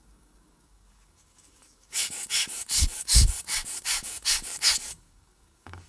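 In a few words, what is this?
air blower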